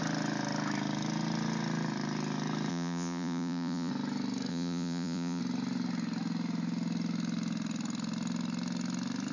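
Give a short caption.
Engine of a small pulling lawn tractor running steadily under load as it drags a weight-transfer sled.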